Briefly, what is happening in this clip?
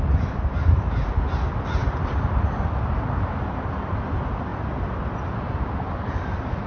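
A bird calling.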